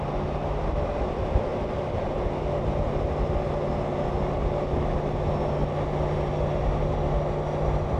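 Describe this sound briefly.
Steady drone of a vehicle travelling at highway speed: road noise under a low engine hum whose pitch shifts slightly a few times.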